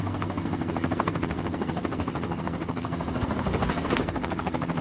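Helicopter running, its rotor blades beating in a fast, steady chop, with one brief sharp crack about four seconds in.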